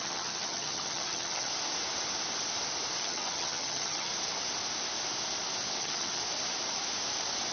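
Rushing water of river rapids and small waterfalls pouring over rock ledges: a steady, even rush of white water.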